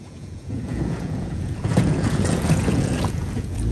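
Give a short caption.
Aluminum fishing boat driven up onto a submerged boat trailer under outboard power.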